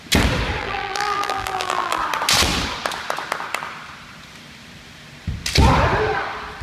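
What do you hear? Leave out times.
Kendo sparring: bamboo shinai clacking together in quick strings of sharp cracks, with loud drawn-out kiai shouts and stamping thuds on the wooden floor. It comes in three flurries.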